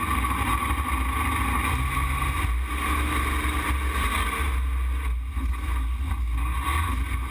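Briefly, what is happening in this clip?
Racing jet boat's engine running hard at speed, heard from the open cockpit.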